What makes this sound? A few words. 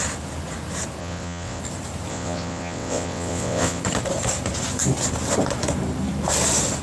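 paintbrush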